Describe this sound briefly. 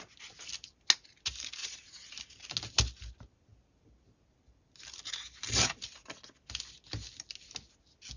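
Paper being torn by hand in a series of short rips with rustling in between.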